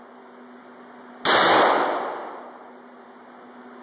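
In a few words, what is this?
handgun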